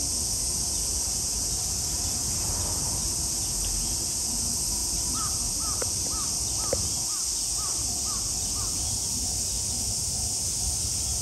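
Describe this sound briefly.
Crows cawing faintly over a steady, high-pitched insect drone and a low outdoor rumble.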